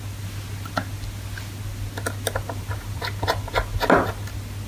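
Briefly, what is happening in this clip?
Small, sharp clicks and taps of a precision screwdriver on the tiny screws and metal cover plate of an iPhone 6S display assembly.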